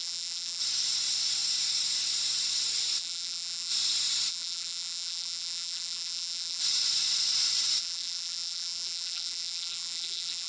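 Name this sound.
suction pump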